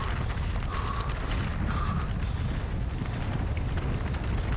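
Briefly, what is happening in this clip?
Wind rushing over the camera microphone on a mountain-bike downhill run, with the tyres and bike rattling over dirt and rock.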